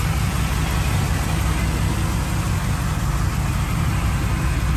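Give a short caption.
Engine of a 1996 Chevrolet 1500 pickup with an aftermarket exhaust, idling steadily with a low rumble.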